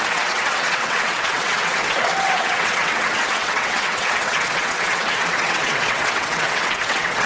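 Audience applauding: dense, even clapping that holds a steady level.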